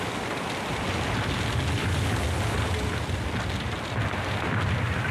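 Low rumble of shell explosions, with louder thuds about four and five seconds in.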